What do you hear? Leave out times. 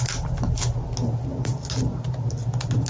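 Light clicks, taps and rustles of stiff photocards and their packaging being handled and shuffled.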